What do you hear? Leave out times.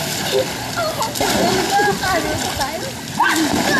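Several children jumping into a swimming pool together.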